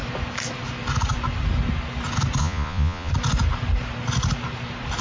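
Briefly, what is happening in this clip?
Scissors cutting through a black ribbed knit sock: a series of irregular short snips as the blades close through the fabric.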